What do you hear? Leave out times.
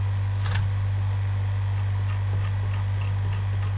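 Blade scraping solder mask off the copper traces of a circuit board: faint, irregular small ticks.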